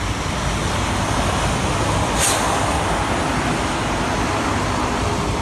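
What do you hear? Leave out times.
Road traffic: a motor vehicle's engine accelerating.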